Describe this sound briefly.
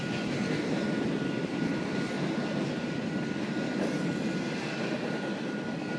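Freight train cars rolling steadily past: a continuous rumble of steel wheels on rail with scattered clicks at the rail joints, over a thin steady high whine.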